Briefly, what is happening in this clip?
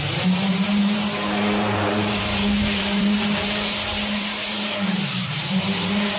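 Corded handheld power sander running against a rendered concrete wall: a steady motor whine with a loud abrasive hiss.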